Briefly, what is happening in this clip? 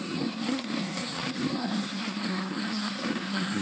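Boat engine running steadily: a low drone that shifts slightly in pitch, over a constant rushing noise.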